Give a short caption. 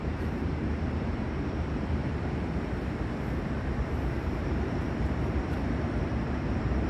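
Steady low rumbling ambient noise of a large construction site, with no distinct knocks or tones standing out.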